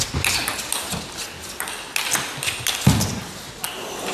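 Table tennis ball ticking sharply off the bats and table in a rally, several quick clicks, then a heavy thud about two and a half seconds in, the loudest sound. Soft crowd noise rises near the end.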